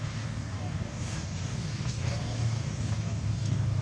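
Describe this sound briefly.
A steady low rumble like a running motor, with a few sharp clicks.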